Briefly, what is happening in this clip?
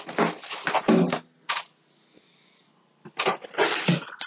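Knocks, bumps and rustles of things being handled: an acoustic guitar being lifted off and set down, a glass lifted for a drink, and a book being picked up. The noises come in short, uneven clusters.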